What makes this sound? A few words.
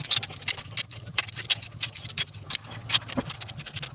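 hand tools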